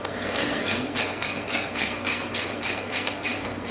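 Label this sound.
ratchet wrench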